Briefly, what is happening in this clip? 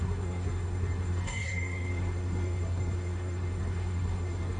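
Isuzu fire truck's diesel engine idling steadily with a low hum.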